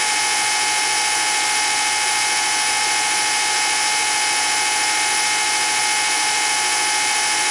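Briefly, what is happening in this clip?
Old film projector running: a steady mechanical whir with a constant high-pitched tone in it.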